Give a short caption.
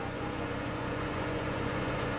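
Off-road 4x4's engine running steadily with a fast low pulsing, the vehicle held nose-up on a steep muddy slope.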